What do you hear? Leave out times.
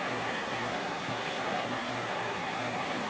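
Industrial compressor running steadily, a constant mechanical hum with a low drone.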